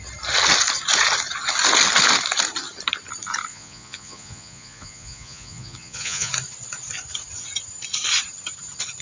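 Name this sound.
digging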